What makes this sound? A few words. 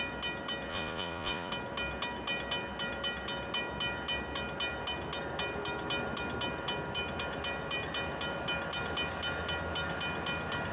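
freight train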